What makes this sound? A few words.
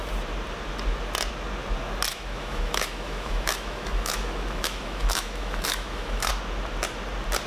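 dust sticker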